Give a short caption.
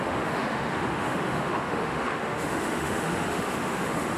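Steady factory-floor noise of a truck assembly line: a dense hum and hiss of machinery whose character changes abruptly several times.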